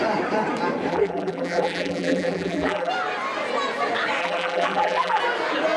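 A roomful of schoolchildren chattering at once, many overlapping voices with no single speaker standing out.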